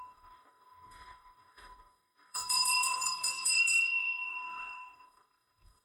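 Small hand bell shaken, a quick flurry of strikes about two and a half seconds in that rings on at a clear high pitch and dies away over a couple of seconds. The ring of an earlier stroke fades out at the start.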